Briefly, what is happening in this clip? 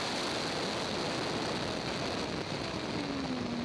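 2014 BMW S1000RR's stock inline-four engine at racing speed.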